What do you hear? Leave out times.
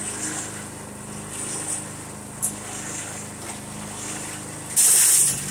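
Bearcat SC-3206 chipper shredder running on its 18 hp Duramax engine while branches are fed in.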